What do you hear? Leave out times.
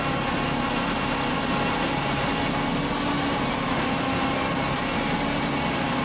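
Concrete mixer truck's diesel engine running steadily while the mixing drum turns, a constant hum of several even tones that holds throughout.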